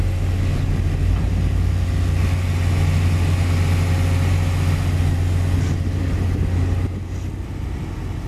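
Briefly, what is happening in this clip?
Diesel engine of a JCB crawler excavator running steadily under load while it digs and swings soil into a dump truck: a low, constant drone whose note shifts briefly a few times as the arm works.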